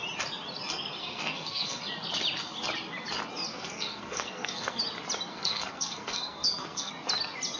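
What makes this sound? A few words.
birds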